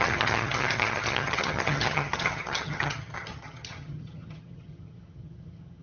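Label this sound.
applause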